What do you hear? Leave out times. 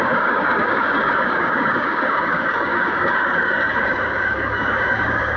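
Vehicle moving on a dirt road, heard from inside the cab with the window open.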